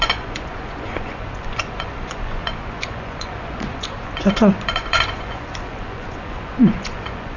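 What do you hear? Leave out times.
Scattered light clicks and clinks of fingers picking at fried fish on a plate.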